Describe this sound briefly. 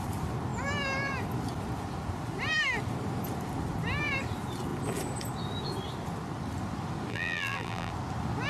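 An F2 Savannah cat meowing repeatedly.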